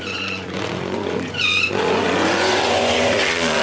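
Stunt motorcycle engine idling, then revved hard from about halfway through, its pitch climbing and then falling back. Two short high squeals come before the revving.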